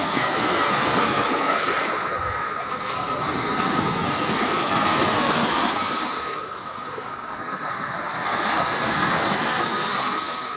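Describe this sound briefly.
Waves washing onto a sandy beach.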